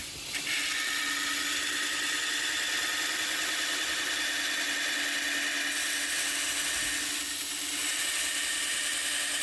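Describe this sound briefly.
Metal-cutting bandsaw running and cutting through a 1/8-inch plate of 80CrV2 steel, a steady high-pitched whine with brief breaks between cuts.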